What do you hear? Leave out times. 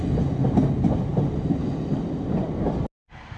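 A Class 700 electric multiple unit runs beneath the bridge, its wheels rumbling and clattering along the track.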